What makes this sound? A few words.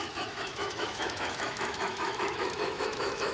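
model train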